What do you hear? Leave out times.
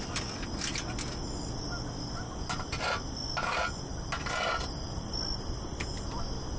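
Hands rubbing and scrubbing the rusty metal parts of an antique hand food press, with scattered clicks and light knocks.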